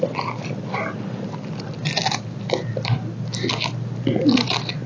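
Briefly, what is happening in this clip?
Fresh spinach leaves snapped and torn apart by hand: a string of short, crisp crackling snaps at uneven intervals, about a dozen in all.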